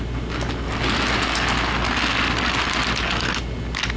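Thomas & Friends Take-n-Play Hank toy engine and its trucks pushed by hand along plastic track, the wheels rolling with a steady rattle and a few sharp clicks. The rattle grows a little louder from about a second in.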